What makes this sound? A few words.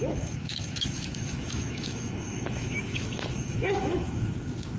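dog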